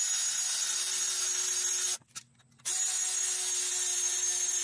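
Cordless drill boring a screw hole through a chrome motorcycle exhaust pipe with a steady motor whine. It stops about two seconds in and starts again under a second later.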